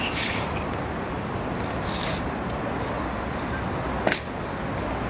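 Steady hum of city traffic, with one sharp clack about four seconds in: an Evzone guard's hobnailed tsarouchi shoe stamping on the stone paving during the slow ceremonial march.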